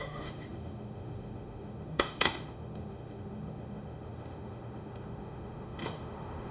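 A plate and a loaf pan clinking and knocking against each other as the pan is turned out. A short ringing clink comes near the start, two sharp knocks about two seconds in, and one more knock about five and a half seconds in.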